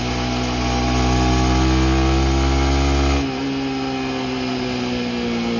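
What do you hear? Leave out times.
Yamaha MT-15's single-cylinder engine through its stock exhaust, accelerating through the gears. The pitch climbs repeatedly.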